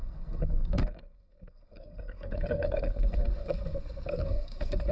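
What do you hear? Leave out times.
Muffled underwater sound picked up by a camera in a waterproof housing on a speargun: steady water noise and low rumble as the diver swims.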